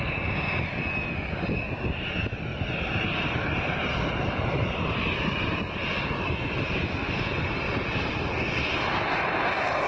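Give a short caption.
Fighter jet's engine at high power during a fast pass.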